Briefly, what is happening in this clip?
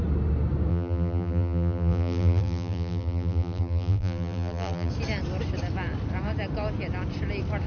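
Loud steady rumble and roar of a passenger jet's engines heard from inside the cabin.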